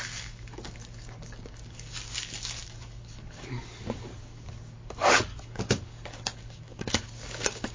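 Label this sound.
card pack wrapper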